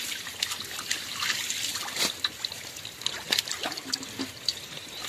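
Hands picking small fish out of a wet, muddy fishing net: water dribbling, with scattered small wet clicks and splashes.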